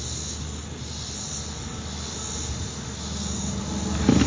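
A chorus of insects buzzing high and steady, swelling and fading about once a second, over a faint low hum. A short clatter sounds near the end.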